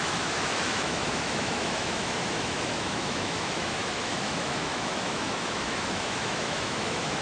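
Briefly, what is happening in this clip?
Ocean surf breaking onto a beach: a steady, even rush of white water with no separate wave crashes standing out.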